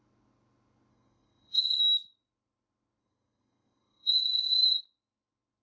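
Two short, very loud, shrill blasts of a small handmade toy whistle built into a capsule-toy insect figure, each a single steady high note. The second blast, about two and a half seconds later, is a little longer and a touch higher.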